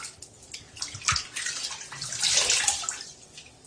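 Water splashing at a bathroom sink as a face is rinsed with cupped hands: a few irregular splashes and drips, the loudest about two and a half seconds in, then quieter.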